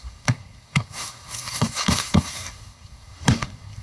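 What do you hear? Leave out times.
A large homemade knife chopping into a fallen log: a few light taps.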